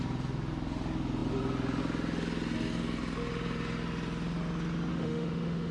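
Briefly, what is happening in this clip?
A motor engine, such as a motorcycle's, idling steadily with a low even pulse. A few held higher tones step up and down over it.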